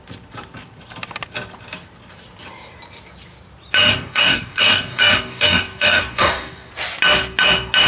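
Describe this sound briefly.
Hammer blows on a rusted, stuck rear brake drum of a 1987 VW Vanagon, meant to knock it loose from the hub. A few light taps come first.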